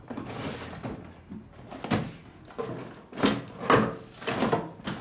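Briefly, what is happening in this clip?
Wooden dresser drawers and a cupboard being pulled open and pushed shut, with hands rummaging through the contents: a string of knocks, slides and rustles.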